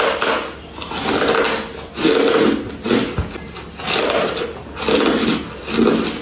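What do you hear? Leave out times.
Close-miked chewing of a soft, powdery frozen ice bar.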